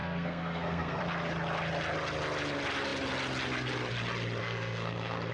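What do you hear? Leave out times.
Propeller aircraft flying past.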